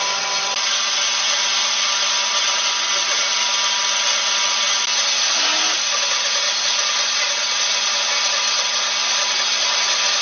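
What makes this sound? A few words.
power tool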